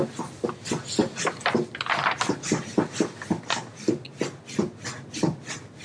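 Light clicks and taps from working the computer's pointer, a quick uneven run of about three a second, with a brief rustle about two seconds in.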